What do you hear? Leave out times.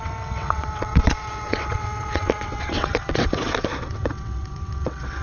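Electric motor of an E-flite Timber RC model plane whining steadily at low throttle as it taxis, with scattered clicks and knocks.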